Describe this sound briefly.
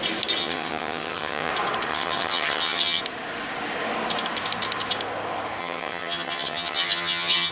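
Makeup sponge dabbed quickly against the skin to blend foundation.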